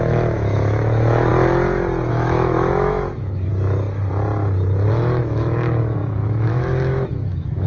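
A motor vehicle's engine runs steadily, its pitch rising and falling again and again as the throttle changes.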